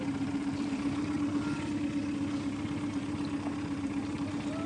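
Boat motor running steadily at trolling speed, a constant low hum.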